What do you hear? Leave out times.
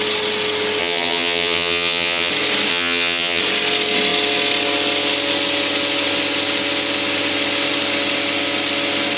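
Self-service coin-operated car wash machine running.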